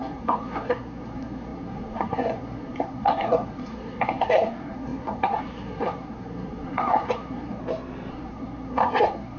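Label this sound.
spoon and can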